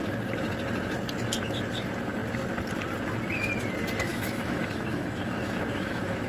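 Yellow fish broth simmering in a wok over the heat, a steady bubbling hiss, with a few light clicks of a metal spoon against the wok and a brief high chirp about three seconds in.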